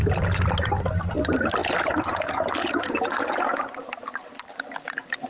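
Water bubbling and gurgling with many small pops and drips, thinning out to scattered drips about three and a half seconds in.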